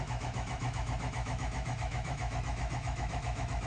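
Ford 6.0 Powerstroke V8 turbodiesel cranking on its starter in a fast, even rhythm without catching, its battery weak at about 7 volts.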